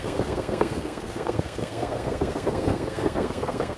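Tour boat under way: a steady rumble of its motor with wind buffeting the microphone.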